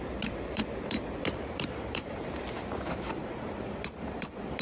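A hammer striking a metal tent stake to drive it into the ground, in sharp taps about three a second. Seven strikes, a pause of nearly two seconds, then three more near the end.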